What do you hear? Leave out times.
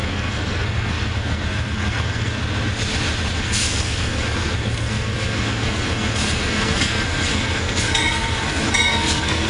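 Diesel locomotives of a CSX freight train running past close by, a steady deep engine rumble with the wheels on the rail.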